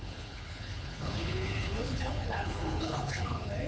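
A low, steady engine rumble, with faint distant talking coming in about a second in.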